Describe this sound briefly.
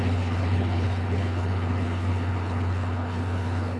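Large diesel engine idling steadily with a deep, even hum.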